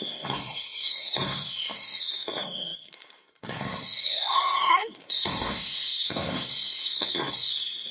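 Fireworks firing in quick succession: each shot gives a falling whistle and a sharp bang, about one a second. There is a short lull about three seconds in, followed by one lower-pitched whistle.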